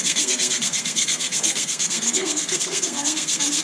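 Sandpaper rubbed by hand back and forth over a steel knife tang in quick, even strokes, scuffing it to a clean surface for the epoxy to grip.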